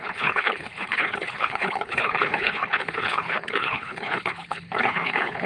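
Water sloshing and splashing in a plastic basin as it is stirred by hand to dissolve fertilizer into it, an irregular, crackly churning.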